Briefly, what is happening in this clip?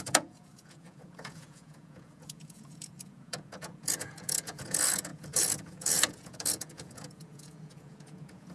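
Hand ratchet with a 9/32-inch socket clicking in quick back-and-forth strokes as it backs out the nuts holding a car stereo in the dash.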